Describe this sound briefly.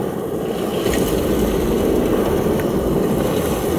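Tyres of an electric Mercedes G580 scrabbling and spinning on loose gravel as it pivots on the spot in a G-turn, a steady rough crunching rush of gravel.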